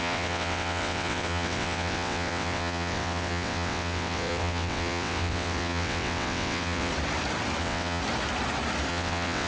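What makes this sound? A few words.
river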